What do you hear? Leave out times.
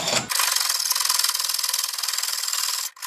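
Hacksaw cutting a lengthwise slot into a metal ski pole tube clamped in a vise.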